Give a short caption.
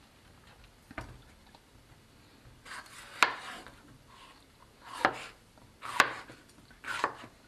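Kitchen knife slicing a yellow bell pepper on a cutting board.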